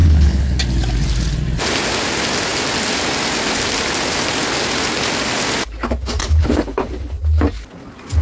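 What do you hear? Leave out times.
A low rumble with water running from a hose into a metal pot.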